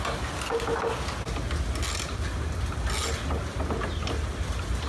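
Light clicks and knocks, then two brief rustling scrapes about two and three seconds in, from hands and a small hand tool working the factory powertrain control module loose from its mount in the truck's engine bay. A steady low hum runs underneath.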